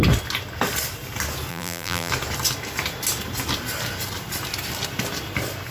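Spatula stirring thick cooking semolina upma in a steel pan, with scattered scrapes and taps against the pan. A heavy low thump sounds right at the start.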